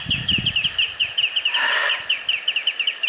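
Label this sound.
bird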